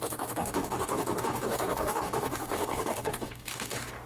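Rapid scratchy rubbing of a hand over a thin plastic stencil pressed onto a canvas, many quick strokes one after another, easing off near the end.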